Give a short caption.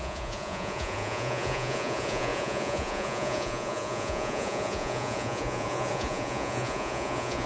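Diesel engine of a farm tractor with a front-end loader running steadily while it drives and works the loader on gravel.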